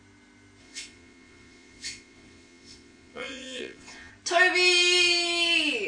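A woman's voice holding sung notes: a short one about three and a half seconds in, then a louder long one near the end that sags slightly in pitch as it stops. Before that, two light clicks over a faint steady hum.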